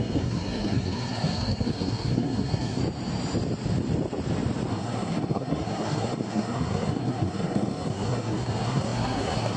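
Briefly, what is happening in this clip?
Aircraft engine running, loud and steady.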